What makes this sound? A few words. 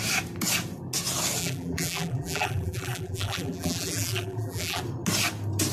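stirring spoon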